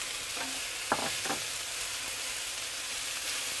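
Halved cherry tomatoes, sliced green olives and garlic sizzling in olive oil in a stainless steel sauté pan while being stirred with a wooden spoon. The sizzle is a steady hiss, with two brief sharp sounds about a second in.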